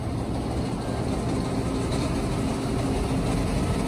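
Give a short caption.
John Deere combine harvester running with its unloading auger on, emptying grass seed into a truck: a steady, heavy machine rumble that slowly grows louder.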